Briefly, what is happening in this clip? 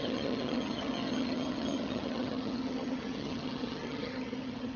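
Class 91 electric locomotive at close range giving a loud, steady electric hum over a broad rushing noise.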